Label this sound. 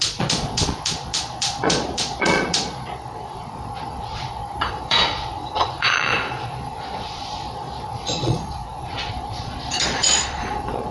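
gas stove igniter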